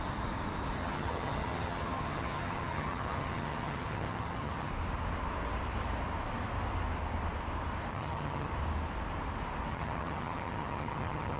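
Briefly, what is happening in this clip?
Steady city traffic noise with wind rushing over the microphone of a moving bicycle's action camera, an even, unbroken rumble with no distinct events.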